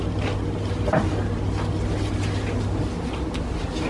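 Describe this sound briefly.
Gloved hands working a new ribbed drive belt over the engine pulleys: quiet rubbing and handling with a few light knocks.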